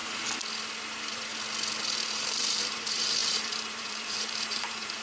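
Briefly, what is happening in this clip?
Graphite pencil scratching on paper in short shading strokes, with a few sharp clicks.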